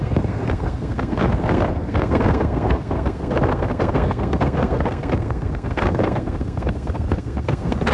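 Heavy wind buffeting the microphone on a speeding inflatable boat, over the steady drone of the boat's engine and the rush of its churning wake.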